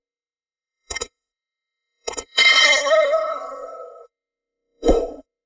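A few sharp clicks, then a bell-like ding about two and a half seconds in that rings out and fades over about a second and a half, and a dull thump near the end.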